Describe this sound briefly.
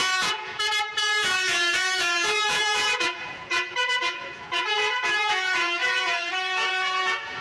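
Tour bus basuri telolet horns playing tunes in quick stepping notes, loud.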